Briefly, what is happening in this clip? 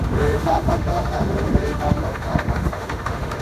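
Voices reciting Buddhist prayers in Vietnamese in scattered short phrases, over a steady low rumble.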